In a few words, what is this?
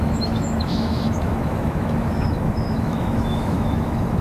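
outdoor ambience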